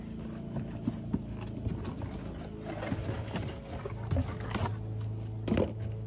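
Steel tire-changer parts being handled in a cardboard box: scattered light knocks and rustles, with a louder knock about five and a half seconds in. Under them runs a steady low engine drone from landscaping equipment, which gets louder about four and a half seconds in.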